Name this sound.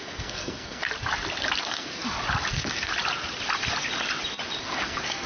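water splashing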